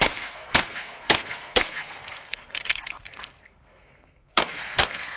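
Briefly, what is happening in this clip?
Competition race pistol firing at steel plate targets.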